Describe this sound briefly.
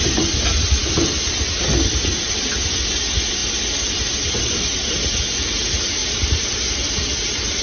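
Tap water running from a faucet into a stainless steel sink, a steady hiss.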